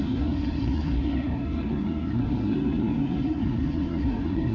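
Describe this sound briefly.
Jet airliner's turbofan engine running at climb power after takeoff, heard from inside the cabin: a steady drone with a low rumble under several steady humming tones.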